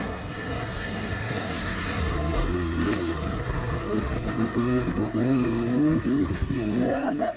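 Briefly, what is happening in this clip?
Yamaha 250 two-stroke dirt bike engine revving up and down again and again as the throttle is worked while riding.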